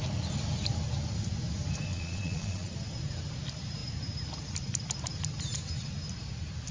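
Dry fallen leaves crackling in a quick run of crisp clicks about four and a half seconds in as a baby monkey scampers over the leaf litter, over a steady low rumble.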